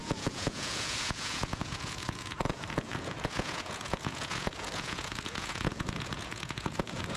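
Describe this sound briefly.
Consumer fireworks going off in a rapid barrage: many pops and bangs of aerial bursts over dense crackling.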